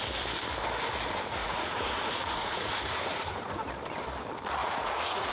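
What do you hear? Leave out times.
A large flock of free-range native chickens clucking and calling.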